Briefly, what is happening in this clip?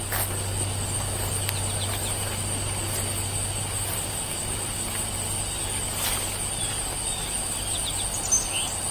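Steady high-pitched chorus of crickets, with scattered short bird chirps and a few sharp clicks.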